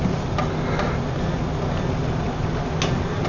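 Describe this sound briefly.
Kittens lapping water from a thin trickle off a kitchen faucet: faint, irregular wet clicks over a low steady hum.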